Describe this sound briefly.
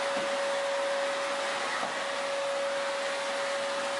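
Canister vacuum cleaner running steadily: a constant rush of air with a steady whine from the motor.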